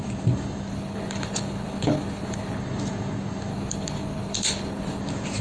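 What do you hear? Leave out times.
Scattered small clicks and light knocks from handling metal tools: a bit being pulled from and fitted into a ratchet screwdriver's bit holder, and a small folding knife being picked up and turned.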